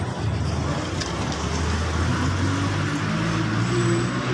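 Street traffic with a motor vehicle's engine running close by: a steady low hum over road noise, its pitch shifting slightly.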